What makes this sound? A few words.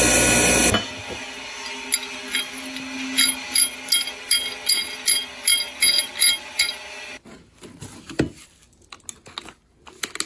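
power drill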